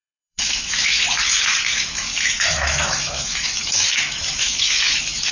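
Water spraying and splashing from a garden hose onto stone as a pug bites at it, starting about half a second in.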